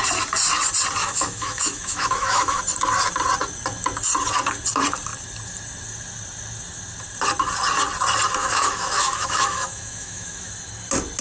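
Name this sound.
spoon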